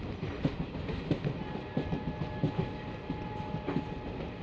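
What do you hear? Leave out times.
Passenger train running at speed, heard from an open coach doorway.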